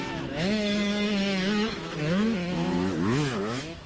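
Youth dirt bike engine revving hard as it passes, holding a high pitch, dropping and climbing again with throttle and gear changes, then swooping down and up before fading away.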